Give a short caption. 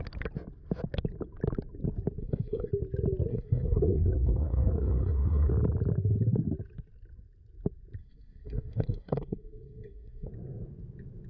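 Underwater sound heard through a camera housing during a freedive.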